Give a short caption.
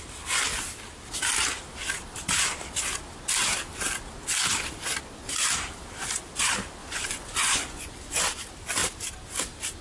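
Shovel working clay-rich earth. First come scraping scoops of soil.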